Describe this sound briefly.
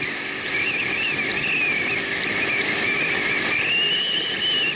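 Motorcycle riding at road speed, heard from an onboard camera: a steady rushing noise with a high whine that rises and falls over and over.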